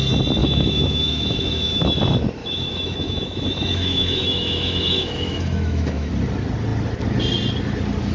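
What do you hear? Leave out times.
Auto-rickshaw engine running as it moves through traffic, heard from inside the passenger cabin.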